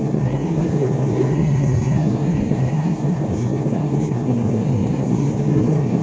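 A large vehicle's engine idling: a steady low rumble.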